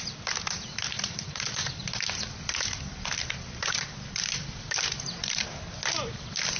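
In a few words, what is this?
hand clapping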